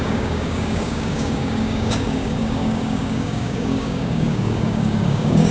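Yamaha Aerox 155's single-cylinder scooter engine running steadily, picking up a little about five seconds in.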